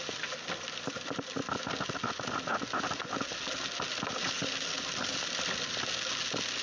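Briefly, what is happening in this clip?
Heavy rain pelting a car's roof and windscreen, heard from inside the cabin.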